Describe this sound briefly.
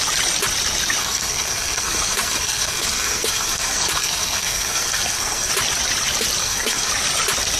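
Steady trickle of aquarium water.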